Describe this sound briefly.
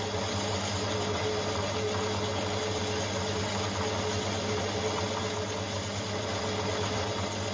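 Myford lathe running steadily, its motor and drive giving a constant hum.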